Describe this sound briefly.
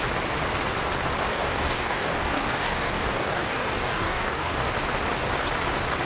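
Steady rain falling on a tent, heard from inside: an even hiss with a few faint ticks of drops.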